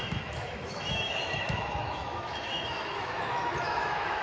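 Indoor volleyball court sounds: sneakers squeaking briefly on the gym floor three times, with dull thuds of the ball and feet.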